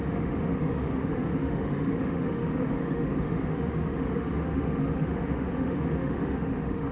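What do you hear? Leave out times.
Steady engine and air noise inside the cabin of an Airbus A320 in flight, heard from a window seat.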